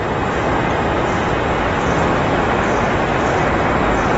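Steady, distant vehicle rumble that swells slightly, with faint high chirps repeating about every two-thirds of a second.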